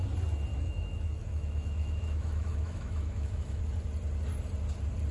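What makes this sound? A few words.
truck engine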